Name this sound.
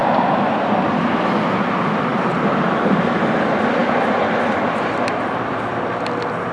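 engine noise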